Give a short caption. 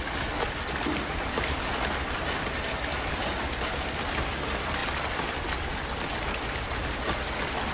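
Steady rain falling, with many individual drops ticking close by.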